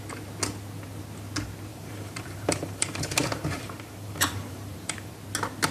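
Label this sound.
switch board wiring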